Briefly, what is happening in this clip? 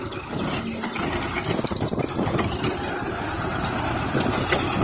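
Belarus MTZ-50 tractor's four-cylinder diesel engine running while the tractor works its front-end loader. The engine is steady and loud.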